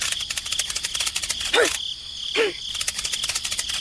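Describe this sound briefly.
Cricket-like chirping: a fast, steady trill of clicks with a high ringing tone.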